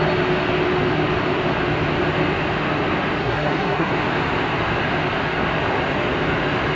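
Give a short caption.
Boeing 767-300 jet engines running at taxi idle.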